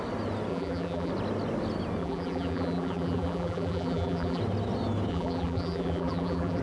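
Many small birds chirping and twittering in quick short, gliding notes, over a low steady machine hum.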